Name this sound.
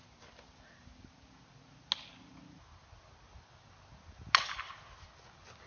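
softball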